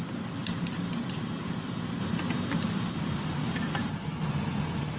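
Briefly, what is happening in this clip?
Minced meat and peppers sizzling in a steel wok as a wooden spatula stirs them, with scattered light clicks of the spatula against the metal, over a steady low rumble.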